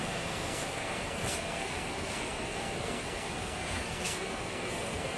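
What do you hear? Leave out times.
Steady, loud rumble and hiss inside an airport jet bridge as passengers walk along it to the aircraft, with a few faint ticks.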